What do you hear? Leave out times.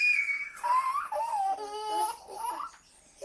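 A toddler girl's high-pitched laughter.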